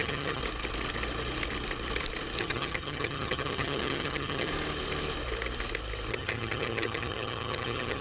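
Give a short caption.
Honda TRX450 ATV's single-cylinder four-stroke engine running while riding a rocky trail.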